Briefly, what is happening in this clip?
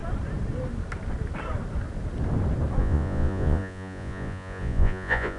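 Carbon recumbent trike rolling over brick paving.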